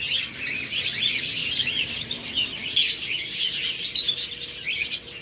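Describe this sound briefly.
Dense, continuous chirping and twittering of many small cage birds kept together.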